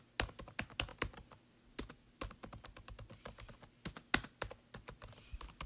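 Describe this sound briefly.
Fast, irregular typing on a keyboard.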